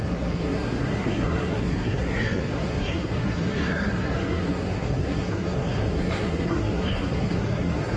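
Outdoor ambience: a steady low background rumble with short, high chirping calls scattered through it, about one every second or so.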